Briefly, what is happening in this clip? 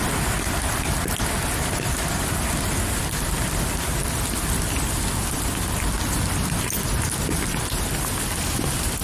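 Rain falling.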